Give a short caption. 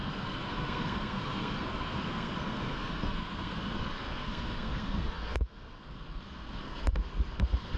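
Class V whitewater rapid rushing and churning all around a kayak running it, loud and close, with frequent sharp splashes and knocks over the rush.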